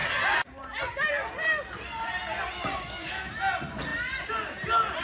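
Basketball bouncing on a gym floor, a few sharp bounces, with players and spectators shouting in the hall. The sound drops out abruptly just under half a second in, then resumes.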